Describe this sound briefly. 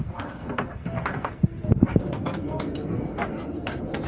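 Boots of several soldiers walking on the metal cargo ramp and floor of a CH-47 Chinook helicopter: irregular knocks and scuffs over steady background noise.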